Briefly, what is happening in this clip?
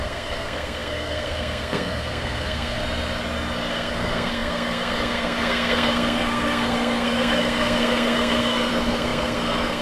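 Electric hand mixer running steadily, its beaters churning casting investment (plaster-silica powder) and water in a bowl.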